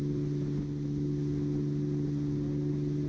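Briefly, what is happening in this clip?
Motorboat engine running steadily under load while towing a rider, a constant low drone over a rumble.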